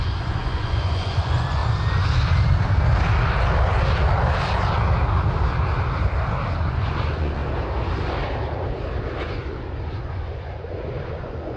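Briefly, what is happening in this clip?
McDonnell Douglas TAV-8B Harrier II's Rolls-Royce Pegasus turbofan at full power for takeoff and a low departure.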